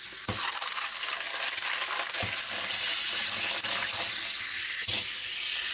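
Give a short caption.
Kitchen tap running steadily into a stainless steel bowl of shrimp in the sink, thawing the frozen shrimp under the stream, with a few light knocks along the way.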